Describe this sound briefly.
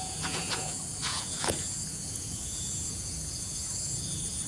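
Steady high-pitched chorus of insects chirring.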